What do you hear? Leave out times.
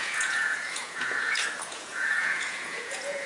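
Crows cawing in the background, several harsh caws in a row, with a couple of sharp clicks.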